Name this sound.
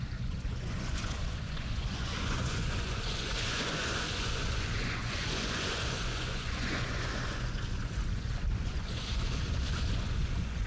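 wind and waves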